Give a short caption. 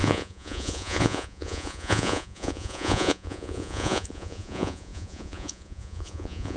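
Close-miked crunching of ice being bitten and chewed.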